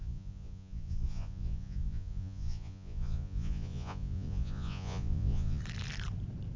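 A man chewing a raw scorpion, its shell crunching between his teeth in irregular bursts, the biggest crunch about five and a half seconds in, over a steady low rumble of wind on the microphone.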